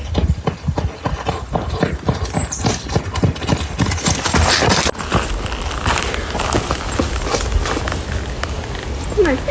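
Footsteps running on a packed dirt trail, quick and regular at about three a second, with a louder rush of noise about five seconds in.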